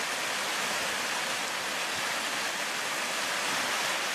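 Meltwater stream rushing under a grit-covered snow crust, loud and steady, starting abruptly a moment in.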